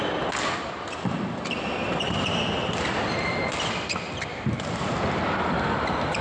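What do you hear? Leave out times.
Badminton rackets striking a shuttlecock during a doubles rally: sharp hits at irregular intervals, over steady background chatter of voices in the hall.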